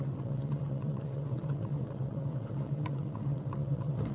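Steady low hum of a car's engine heard from inside the vehicle, with scattered light clicks and taps over it, more of them near the end.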